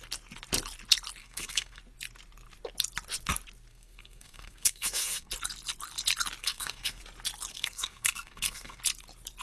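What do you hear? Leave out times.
Close-miked chewing of sauced Korean fried chicken: a long run of crisp crunches from the fried coating, with wet mouth sounds between bites.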